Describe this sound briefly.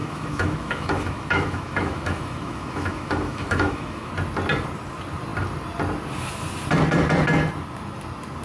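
A wooden-handled spatula stirring and scraping in a pot of curry and rice, with irregular light knocks against the pan.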